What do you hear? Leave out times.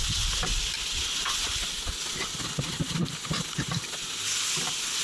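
Food sizzling on a flattop grill, a steady hiss.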